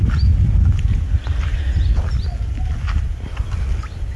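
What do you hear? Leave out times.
New Holland TS90 tractor's diesel engine idling with a steady low rumble, with a few faint clicks over it.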